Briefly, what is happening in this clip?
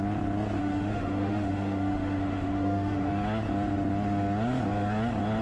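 Dirt bike engine running under throttle, loud and continuous.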